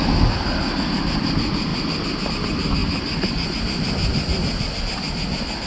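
Cicadas buzzing in a steady, high-pitched drone with a fast, even pulse, over a low rumble of wind on the microphone.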